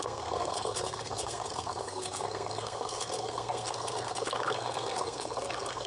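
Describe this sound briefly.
Snails being scrubbed by hand in a basin of water: water sloshing and splashing, with many small clicks of the shells knocking together.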